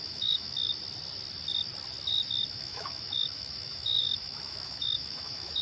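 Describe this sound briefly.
Night insect chorus.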